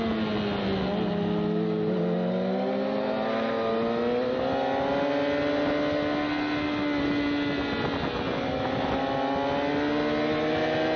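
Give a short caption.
Sport motorcycle engine heard from on board on a race track, with wind rush.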